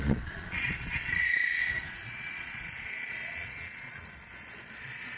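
Hand-held turning tool shaving a copper vessel spinning on an electric-motor-driven lathe: a steady hissing scrape of metal being cut, with a brief higher screech about one and a half seconds in.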